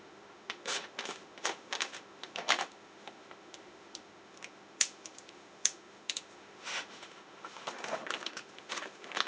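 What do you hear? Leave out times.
Small metal grinding-wheel adapter bushings clinking and tapping against each other as they are handled and sorted, in irregular light clicks with a brief metallic ring.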